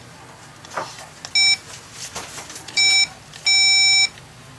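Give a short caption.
Motorola StarTAC analog cell phone beeping as its keys are pressed to step through the menus.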